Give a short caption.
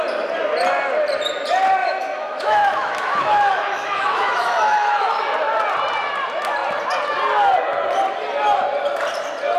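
Gymnasium basketball game sound: many voices of players and crowd shouting and talking, with a basketball dribbling on the court and short sharp clicks and squeaks throughout.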